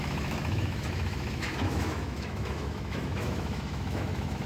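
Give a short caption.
13 hp diesel engine running steadily, driving an oil palm loose-fruit (brondol) thresher, with scattered short knocks and rattles over the low engine hum.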